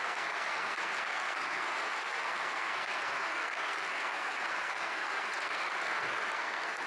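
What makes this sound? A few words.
applause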